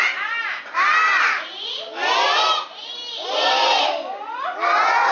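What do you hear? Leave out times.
A class of young children reciting the Telugu alphabet aloud in unison.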